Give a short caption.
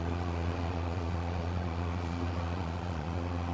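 Large excavator's diesel engine running with a deep steady drone.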